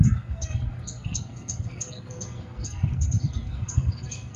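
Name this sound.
bird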